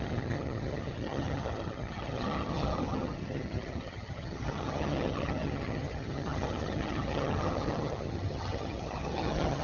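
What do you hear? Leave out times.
Small waves breaking and washing over a flat rock shoreline.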